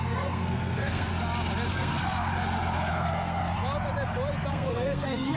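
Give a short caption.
Turbocharged BMW 328's engine running steadily at idle, with repeated short tyre squeals from a car drifting through the whole stretch.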